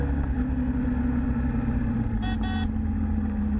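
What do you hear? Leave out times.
Suzuki Inazuma GW250's parallel-twin engine running under way, its pitch rising and falling as the rider accelerates and eases off, over a steady rush of road noise.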